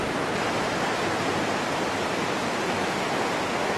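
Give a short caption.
Steady rushing of river water, an even loud hiss with no change.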